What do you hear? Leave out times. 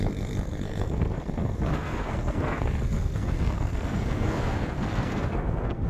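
Wind buffeting the microphone of a moving bike on a paved road, loud and steady with gusty swells.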